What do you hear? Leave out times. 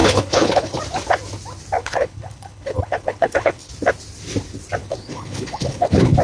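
Francolins pecking seed from a plastic bottle feeder and stepping on a wooden stump: light, irregular taps and scratches, coming in quick runs of pecks a few times.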